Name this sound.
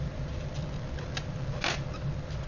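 plastic clips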